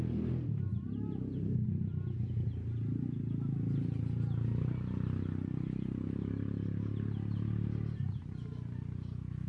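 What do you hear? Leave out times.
A loud, steady low drone made of several even tones, like a motor running.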